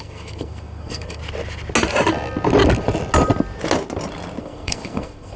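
Camera handling noise as the camera is set down and repositioned: scattered knocks, clicks and rustles, with about five sharper ones between one and a half and four and a half seconds in, over a low hum at the start.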